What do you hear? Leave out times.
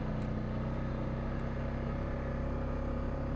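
Honda Rubicon ATV's single-cylinder four-stroke engine running as it drives along a dirt trail, heard from the riding position.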